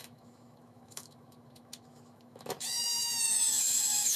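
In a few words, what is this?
electric screwdriver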